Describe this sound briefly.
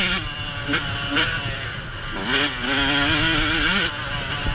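Yamaha YZ125 125cc single-cylinder two-stroke motocross engine revving hard under racing load, its pitch climbing through the revs and dropping back again and again as the rider shifts and rolls off the throttle.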